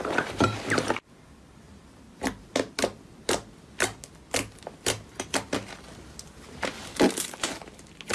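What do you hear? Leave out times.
Hands kneading, stretching and squeezing slime: a dense, wet crackling and clicking as air pockets in the slime pop.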